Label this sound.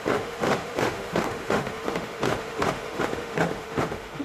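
salad spinner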